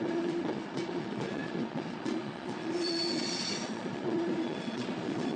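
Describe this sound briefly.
A Class 91 electric locomotive and its coaches run past over curved track, a steady rolling rumble and hum with the wheels squealing against the rails in repeated high-pitched bursts.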